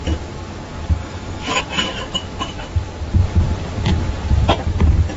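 Near-quiet room tone with a low hum and a few faint, brief clicks and taps scattered through it.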